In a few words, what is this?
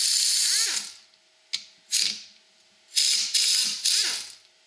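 impact wrench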